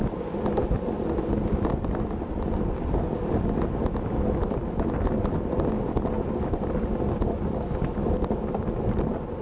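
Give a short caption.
Heavy, steady wind noise buffeting the microphone of a bicycle-mounted camera at about 30 mph, over the rolling rumble of road-bike tyres on asphalt.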